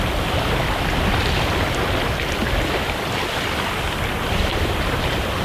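Wind buffeting the microphone over the wash of the sea against the pier, a steady rushing noise with a gusty low rumble.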